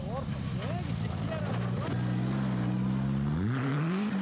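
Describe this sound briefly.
Rally car engines on snowy stages, revving up and dropping back again and again as the cars shift and lift through the corners.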